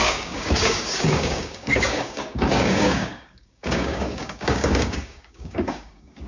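Irregular door-like knocks, thuds and rustling. The sound breaks off suddenly just before three and a half seconds in and starts again at once.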